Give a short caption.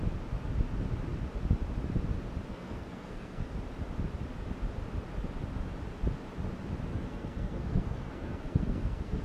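Low, uneven rumbling noise on the microphone, like air buffeting it, with no speech over it.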